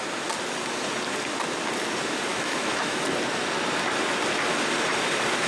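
Steady rushing noise, growing slightly louder, with a few faint light clicks about a half, one and a half, three and five seconds in.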